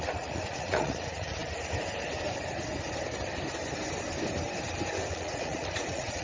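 Heavy truck engines running at a steady idle, a low continuous drone.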